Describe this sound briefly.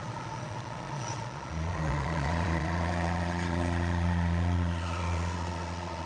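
Scania truck's diesel engine heard from inside the cab while driving.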